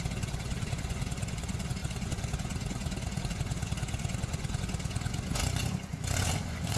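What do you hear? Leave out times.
An engine idling steadily.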